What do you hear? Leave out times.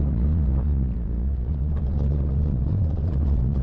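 Off-road vehicle's engine running while driving a rough dirt trail, its pitch rising and falling with the throttle, with wind buffeting the microphone.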